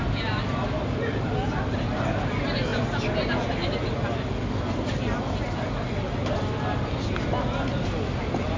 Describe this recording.
I recorded this standing sbout half way along Strutton Ground.